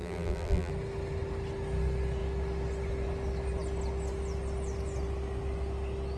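Steady outdoor background noise: a low rumble with a faint steady hum running under it, and a few faint bird chirps about three and a half to four and a half seconds in. It drops away suddenly near the end.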